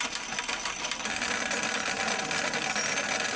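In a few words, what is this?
film rewinder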